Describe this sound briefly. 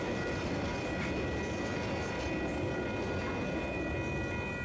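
KiwiRail freight wagons rolling past, their wheels clattering on the rails, with several steady high ringing tones over the rumble.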